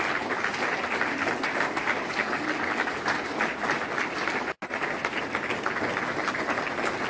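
A congregation applauding, many hands clapping at a steady level, with a momentary dropout of all sound about two-thirds of the way through.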